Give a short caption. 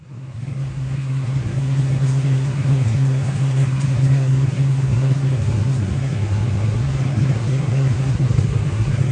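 Charcoal fire burning under a roasting suckling pig.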